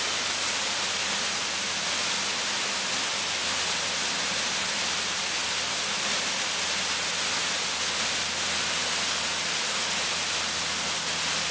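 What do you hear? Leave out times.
Waterfall: water falling steadily over rock into a pool, a constant, even rush.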